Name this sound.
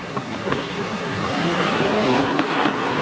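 tennis rally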